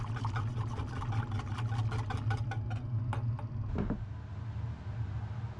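Wire whisk clicking and scraping against a metal saucepan while a thick cream sauce is whisked, about four or five strokes a second, over a steady low hum. The whisking stops about two and a half seconds in, followed by a single knock about a second later.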